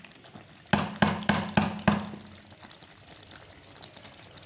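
A spoon scraping and knocking against a cooking pot in about five quick strokes, roughly four a second, while chicken, potatoes and spice masala are stir-fried; the strokes stop about two seconds in, leaving a faint sizzle of frying.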